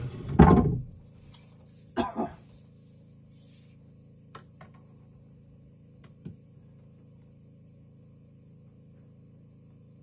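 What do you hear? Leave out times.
Knocks and clunks of building work.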